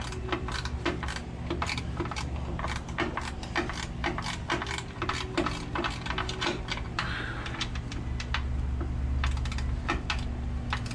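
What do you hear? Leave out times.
Wrench working the nuts on the clutch-housing studs: many sharp metal clicks, scattered and in quick runs, over a steady low hum.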